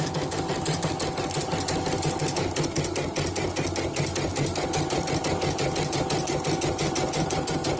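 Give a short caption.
CNY computerized embroidery machine stitching a test design, its needle bar running in a rapid, even rhythm of stitches. The repairer says its X and Y motors have a little play, so the hoop lags slightly between moves.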